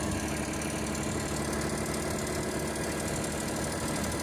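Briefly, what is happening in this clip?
Volvo B11RT coach's 10.8-litre straight-six diesel running, heard from inside the coach. It runs steadily.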